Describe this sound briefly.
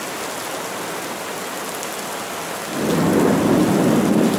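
Heavy rain falling steadily on the trees, with two rolls of thunder.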